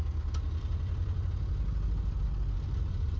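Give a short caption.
Low, steady engine rumble of a VW Kombi van moving slowly, heard from inside the van, with two faint clicks early on.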